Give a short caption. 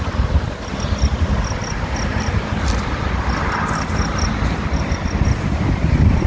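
Wind buffeting the phone's microphone with a low, fluttering rumble over distant road traffic, while short high-pitched chirps repeat in small groups.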